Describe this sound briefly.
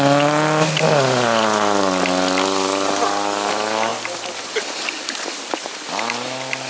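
A car driven hard on a snowy field, its engine rising in pitch as it accelerates.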